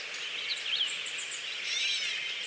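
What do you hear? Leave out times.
Many small songbirds chirping and trilling in a continuous chorus.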